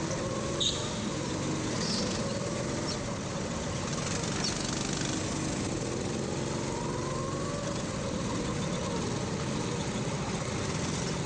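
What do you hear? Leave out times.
Go-kart engines running steadily, their pitch rising now and then, with a few short high squeaks scattered through.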